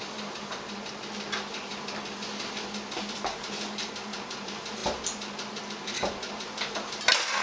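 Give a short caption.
Kitchen clatter: metal utensils and dishes knocking and clinking, over a steady low hum.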